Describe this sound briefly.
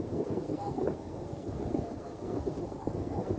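Wind buffeting a phone's microphone, a steady, fluttering low rumble.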